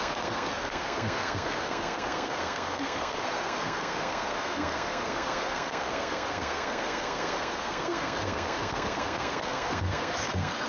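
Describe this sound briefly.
Steady rain falling.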